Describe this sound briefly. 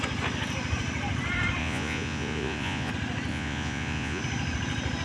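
A steady low engine-like drone with a fast, even pulse.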